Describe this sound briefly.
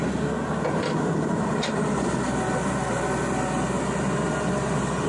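Tata Hitachi EX200LC excavator running under load while digging, its diesel engine and hydraulics working steadily, with several sharp clanks of the steel bucket against rock and dirt.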